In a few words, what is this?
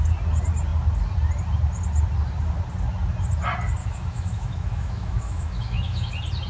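birds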